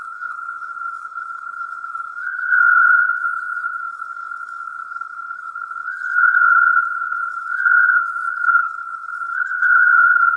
Sound effects > Animals
Sparrows slowed down to 25% speed, then manipulated with SpecOps VST from Unfiltered Audio. Frequency shifted upwards. Also used a passband filter before and another after the SpecOps effect to really focus only on the frequencies of interest and eliminate unwanted ambient noise.